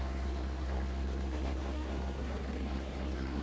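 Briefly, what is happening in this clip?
Farmtrac 60 tractor's diesel engine running steadily and hard under heavy load as it pulls an implement through the soil, blowing thick black smoke.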